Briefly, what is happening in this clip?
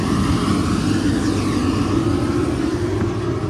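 Steady engine noise of an airport apron shuttle bus, heard from inside the bus.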